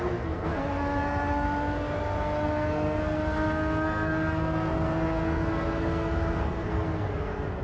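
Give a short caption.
Porsche race car engine accelerating hard through the gears. The revs climb in each gear.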